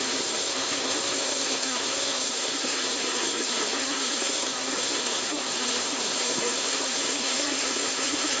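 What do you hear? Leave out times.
Gas-heated cotton candy machine running steadily while it warms up before production, its spinner head and burner flame lit, making a loud, even, unchanging noise.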